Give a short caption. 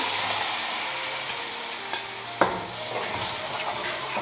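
Minced onion frying in hot oil in a metal pot, with a sizzle that fades steadily.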